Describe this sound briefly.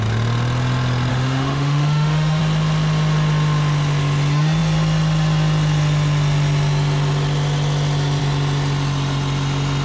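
Gas-powered cut-off saw running at high revs as it cuts through the sewer main pipe, with a gritty hiss from the blade.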